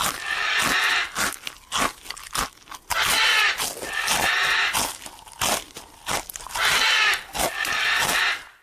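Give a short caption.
An animal crunching and chewing food: a dense run of crackling clicks.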